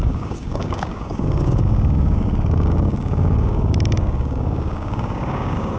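Santa Cruz Bronson mountain bike descending a dirt singletrack at speed: the knobby tyres rumble over the trail with wind buffeting the microphone, getting louder about one and a half seconds in. A brief fine clicking comes about three and a half seconds in.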